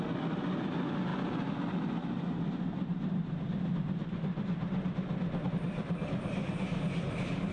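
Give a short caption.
Two German steam locomotives, a class 52 and a class 95, running side by side with their trains, growing louder as they approach. The pitch falls as they come close.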